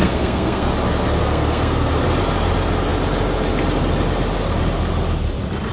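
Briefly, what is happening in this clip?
Ferry engine droning steadily in the passenger cabin, a low even hum under background voices.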